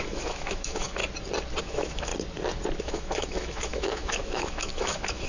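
Close-miked mouth sounds of chewing a mouthful of grilled Iberico pork with green-onion kimchi: irregular wet clicks and crunches, several a second.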